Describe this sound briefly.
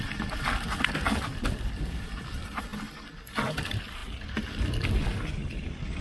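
Mountain bike ride down a dirt trail, heard from a camera mounted on the bike: tyres rolling over dirt and leaves, with clicks and rattles from the bike over bumps.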